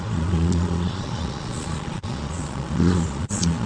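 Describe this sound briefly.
Hummingbird hovering close by at a feeder.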